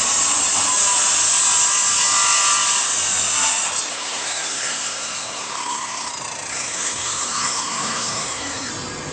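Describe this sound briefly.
Prescott PT0823505 corded circular saw running and cutting through a wooden board, the blade's loud hiss easing briefly between passes.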